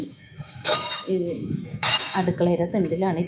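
Steel kitchen vessels and a lid clattering and clinking against each other on a countertop as they are handled: a short clatter about half a second in and a louder one about halfway through, with a woman's voice between them.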